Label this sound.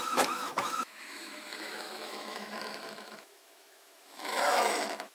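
scissors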